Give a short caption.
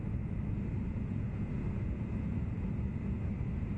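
Steady running noise inside an E2 series 1000 Shinkansen car (E226-1205) travelling at speed: a deep, unchanging rumble with a faint high steady hum.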